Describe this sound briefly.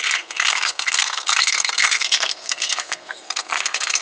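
Metal retaining ring being worked off a full moon hubcap: a continuous run of quick metallic clicks, clinks and rattles.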